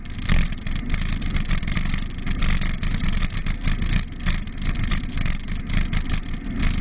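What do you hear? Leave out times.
Steady wind rumble on the microphone of a camera carried on a moving bicycle, with frequent knocks and rattles as the bike jolts over the paved path.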